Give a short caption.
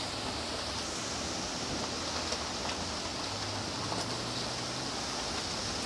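Heavy rain pouring steadily in a thunderstorm, an even, dense hiss.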